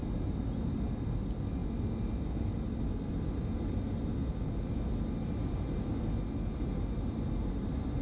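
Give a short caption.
Airbus A320 cabin noise in flight: the steady noise of the jet engines and the airflow past the fuselage, with a few faint steady high whines.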